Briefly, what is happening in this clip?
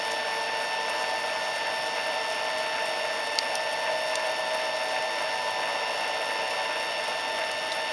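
Micro lathe starting up with a click and running with a steady motor whine.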